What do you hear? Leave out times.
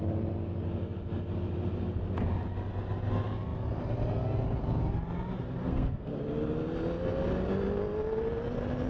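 A 2003 Honda CBR F4i's 600cc inline-four running at road speed under wind and road noise.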